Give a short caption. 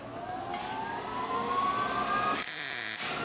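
MIG welder striking short tack welds on 20-gauge sheet steel.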